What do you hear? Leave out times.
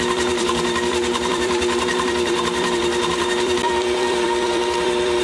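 Stand mixer running steadily on high speed, a constant motor whine with the flat beater churning a thick crumbly mixture in the steel bowl.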